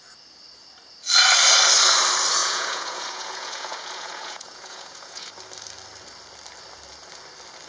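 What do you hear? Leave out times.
Egg and bread-cube omelette mixture frying in hot oil in a non-stick pan.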